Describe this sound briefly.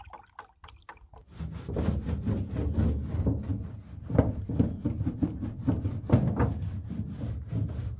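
Paintbrush strokes on wooden boards.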